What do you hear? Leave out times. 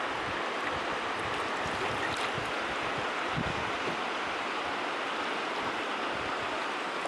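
River water rushing steadily around a canoe.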